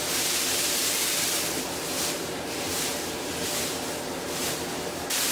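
Thin plastic masking film rustling and crinkling as it is unfolded and smoothed over a wooden boat deck, swelling and fading with the hand strokes. A sudden louder crackle of plastic comes near the end.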